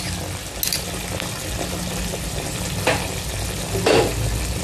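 Diced vegetables simmering in a little water in a frying pan, with scattered clicks of a metal spoon scraping tomato paste from a jar and a sharp knock about four seconds in.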